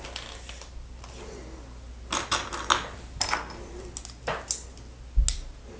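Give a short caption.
Plastic LEGO bricks and plates clicking and clattering as pieces are picked from a loose pile and pressed onto a build: about ten irregular sharp clicks.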